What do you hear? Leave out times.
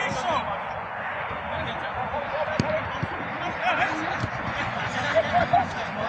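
Shouts and calls of footballers across outdoor pitches, mostly distant, with occasional thuds of a football being kicked.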